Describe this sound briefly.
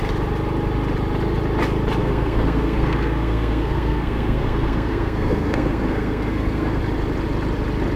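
Small motorbike running steadily while riding a bumpy dirt track.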